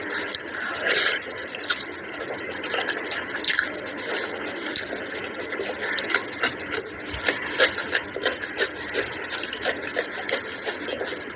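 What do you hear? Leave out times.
Close-miked wet squelching and squishing of rice and curry gravy being mixed and squeezed by hand, along with eating sounds. Many small clicks and smacks run throughout.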